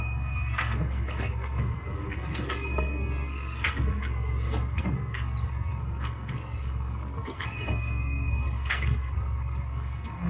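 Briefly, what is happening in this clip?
Chery QQ with an automated manual gearbox, a steady low hum underneath while the gear selector is worked.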